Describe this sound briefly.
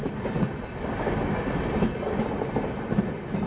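Indian Railways express passenger coaches (LHB type) passing close at speed.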